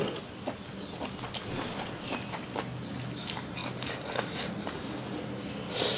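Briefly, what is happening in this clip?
Close-up mouth sounds of chewing spicy squid salad: wet clicks and smacks.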